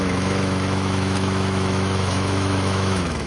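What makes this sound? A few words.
lawn mower engine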